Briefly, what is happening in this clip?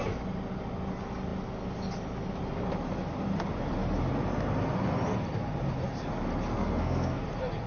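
1996 Hino Blue Ribbon KC-RU1JJCA route bus running, heard from inside the cabin.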